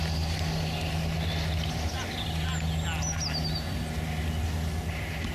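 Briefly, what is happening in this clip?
Small birds chirping and calling over a steady low hum.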